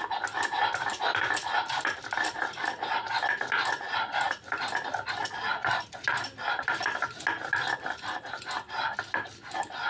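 A stone roller (nora) is rubbed back and forth over a stone grinding slab (sil), crushing ginger and green chillies into a wet paste. It makes a steady run of gritty scrapes and sharp stone-on-stone clicks, which stops shortly before the end.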